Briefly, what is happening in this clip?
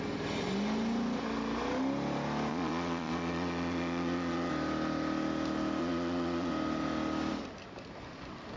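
1976 Sidewinder jet boat's 455 Oldsmobile V8 running hard at speed, with water and wind noise.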